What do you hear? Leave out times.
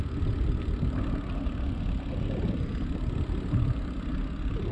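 Bicycle riding along a paved trail: a steady rumble of wind buffeting the microphone and tyres rolling on asphalt.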